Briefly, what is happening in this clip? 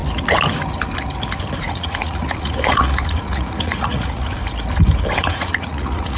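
A thin stream of water trickling from an outdoor tap while a French bulldog laps at it.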